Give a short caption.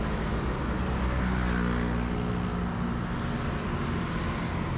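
City street traffic: the steady rumble of motor vehicles and their tyres passing close by.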